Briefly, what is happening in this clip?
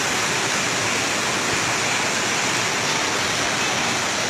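Steady rush of water pouring and splashing into concrete trout-rearing raceways.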